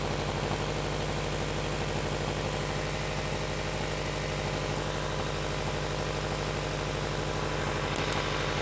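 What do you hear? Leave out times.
Honda H22A four-cylinder engine idling steadily, heard from underneath the car close to the exhaust pipe.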